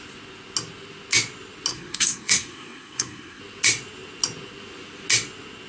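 24 V aircraft solenoid valve clicking as it is switched on and off by touching the supply leads to its terminals. There are sharp clacks about every one and a half seconds, with lighter clicks in between.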